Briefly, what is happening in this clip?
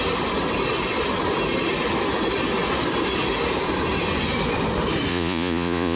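CSX mixed freight train's boxcars, tank cars and covered hoppers rolling past, a steady rumble of steel wheels on rail with clacks as the wheels cross rail joints.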